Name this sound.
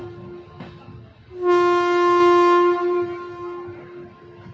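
train horn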